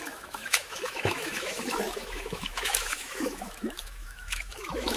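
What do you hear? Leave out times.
Water splashing and trickling in irregular bursts as a hooked snakehead thrashes at the surface near the canoe.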